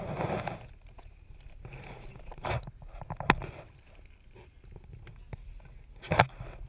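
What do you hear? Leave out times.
Someone crawling through a crawlspace: irregular rustling and scraping over the dirt floor and sheeting, with a few sharp knocks.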